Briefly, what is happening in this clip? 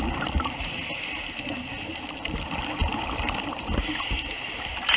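Underwater scuba breathing through a regulator.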